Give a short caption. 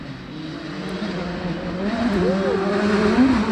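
Rally car engines at full throttle on a gravel stage, a series of separate passes cut together: each engine revs high and drops again through gear changes, with tyre noise on the loose gravel.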